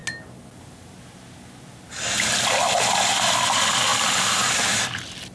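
Kitchen tap running for about three seconds, water filling a drinking glass. Just before it, two short ringing clinks of glassware.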